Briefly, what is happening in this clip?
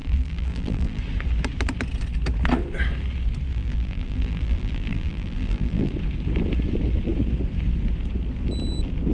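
Wind rumble on the microphone of a camera moving along a dirt forest trail.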